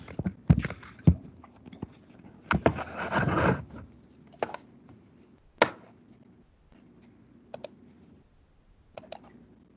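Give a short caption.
A stylus tapping and scratching on a tablet screen during handwriting.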